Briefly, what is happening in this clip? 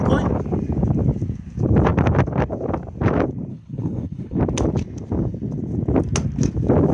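Low rumbling noise on the microphone.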